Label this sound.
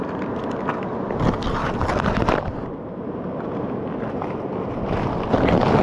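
backpack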